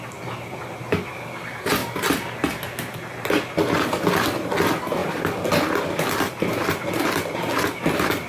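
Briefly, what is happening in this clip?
Cake batter being beaten by hand in a plastic mixing bowl.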